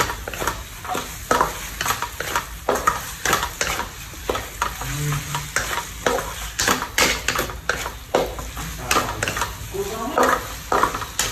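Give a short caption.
Wooden spatula scraping and knocking against a metal wok as sauced noodles and leafy greens are stir-fried, over a steady sizzle.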